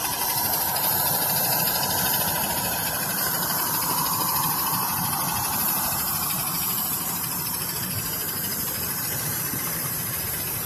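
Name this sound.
model steam locomotive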